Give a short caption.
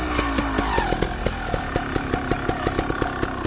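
Trials motorcycle engine running at low, varying revs as the bike is ridden.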